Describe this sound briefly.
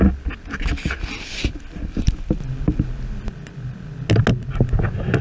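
A paddle working a plastic sit-on-top kayak.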